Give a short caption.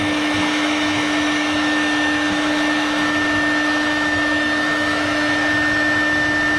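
CNC wood router spindle running at a steady, constant-pitch whine over an even hiss while it carves a relief pattern into a wood panel.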